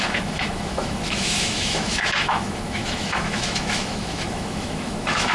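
Paper pages being turned and handled: a few short rustles and light knocks over a steady low room hum, the loudest a little before the halfway point.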